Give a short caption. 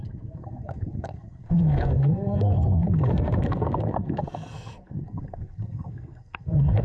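Underwater ambience.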